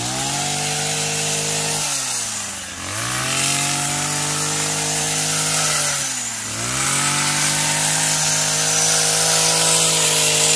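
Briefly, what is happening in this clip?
Petrol hedge trimmer (pruning machine) running at high revs.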